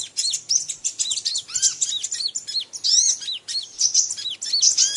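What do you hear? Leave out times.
Purple-throated sunbirds (Leptocoma sperata) calling: a dense, unbroken stream of rapid, high, thin chirps and twitters, several calls overlapping. These are female alarm calls, the cry of a threatened hen, layered together as a lure to draw in wild sunbirds.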